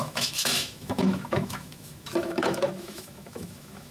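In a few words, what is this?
medicine bottle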